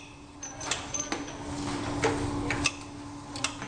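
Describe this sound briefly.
MT-50 semi-automatic round-bottle labeling machine at work.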